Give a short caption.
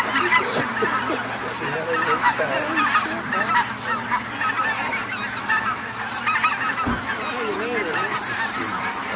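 A large flock of snow geese calling together: a dense, continuous din of many overlapping honks.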